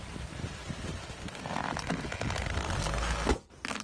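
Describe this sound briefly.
Car tyre rolling over and crushing plastic toys on asphalt.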